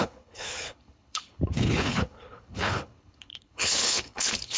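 A person chewing a mouthful of instant ramen noodles close to the microphone, wet mouth noises in irregular short bursts that are loudest near the end.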